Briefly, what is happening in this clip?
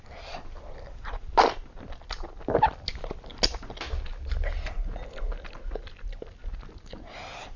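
Close-miked eating sounds: wet chewing and lip smacks of fufu with okra soup and mackerel eaten by hand, with scattered sharp clicks and soft squelches of fingers in the soup.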